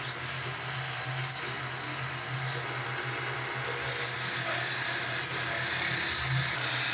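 A wood lathe motor hums steadily while a spinning turned-wood handle is worked with a rasping, hissing sound. The upper rasp stops briefly about two and a half seconds in, then comes back as a hacksaw is held against the turning wood, cutting through it.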